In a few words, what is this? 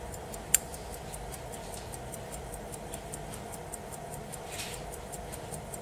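pocket watch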